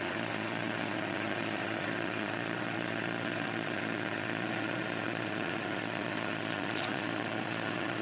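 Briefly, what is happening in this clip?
Diesel tractor engine running steadily, heard in several short pieces with abrupt cuts and brief silences between them.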